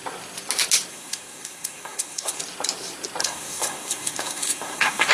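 Brass Euro-cylinder lock parts clicking against each other as they are handled and fitted together by hand: a string of light, uneven ticks, with louder clusters of clicks about half a second in and again near the end.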